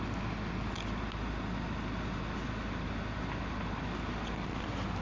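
Steady low rumble and hiss of a stationary car running, heard from inside the cabin, with a few faint clicks.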